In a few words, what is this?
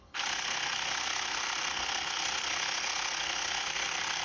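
air pump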